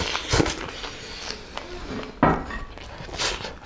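Close-up eating sounds of people eating by hand: chewing and lip-smacking, with a few short clicks and light knocks of steel plates.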